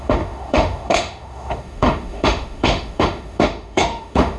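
Hammer blows on the steel tine assembly of a mini tiller, tapping it onto the gearbox shaft. About a dozen sharp, even strikes, two or three a second, each with a short metallic ring.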